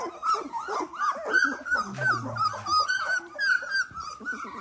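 A litter of 18-day-old Dalmatian puppies crying together: many short, high, rising-and-falling squeals overlapping, several a second, with a brief low note about two seconds in. The crying is the puppies' distress at being unsettled in a newly moved pen.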